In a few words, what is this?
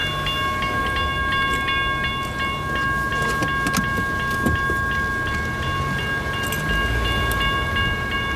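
crossing bell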